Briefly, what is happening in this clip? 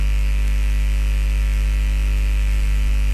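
Steady low electrical hum, with faint steady higher tones above it.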